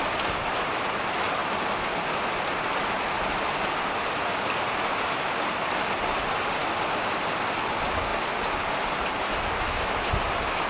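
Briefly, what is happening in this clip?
Steady rain falling.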